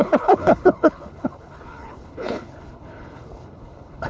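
A man laughing: a quick run of short, falling 'ha's at the start, a breathy snort about halfway, and another run of laughter near the end.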